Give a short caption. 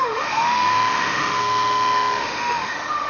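Electric motor and propeller of a Hangar 9 Piper Cub RC model plane, running on a 6-cell battery, whining as it taxis across grass. The pitch rises and falls with the throttle.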